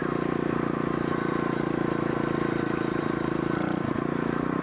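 Pit bike engine running steadily as the bike cruises, its note dipping briefly about four seconds in.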